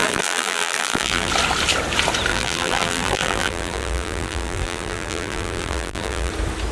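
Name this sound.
gushing water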